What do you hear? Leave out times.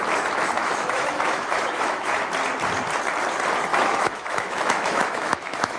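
Studio audience applauding.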